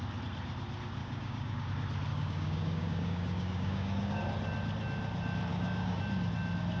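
Diesel locomotive engine running with a deep rumble, its pitch rising as it throttles up from about two seconds in. A faint steady high whine joins about four seconds in.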